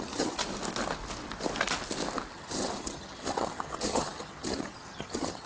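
Footsteps crunching on gravel: a person's boots and a foal's hooves walking together at an uneven pace.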